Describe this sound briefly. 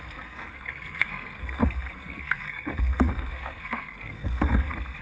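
C1 sprint canoe paddled hard.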